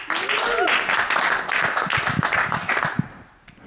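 A few people clapping, a thin scattering of hand claps that dies away after about three seconds.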